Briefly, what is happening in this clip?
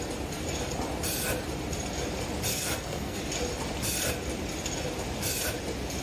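Aluminium aerosol can necking machine running: a steady mechanical clatter.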